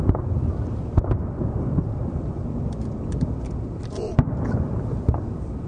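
Aerial firework shells bursting in sharp reports, about one a second, over a continuous low rumble of booms.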